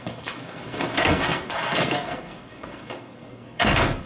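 Footsteps and light knocks as someone walks across a room, then a door shutting with a sharp bang near the end, the loudest sound.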